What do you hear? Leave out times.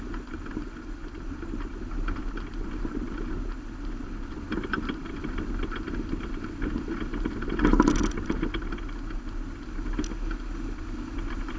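Subaru Baja driving along a gravel road, heard from its roof rack: a steady rumble of tyres on gravel and wind, with scattered sharp clicks and knocks.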